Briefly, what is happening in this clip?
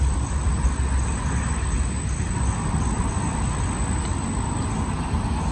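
Insects trilling steadily, a thin high continuous sound with faint regular pulses, over a constant low rumble.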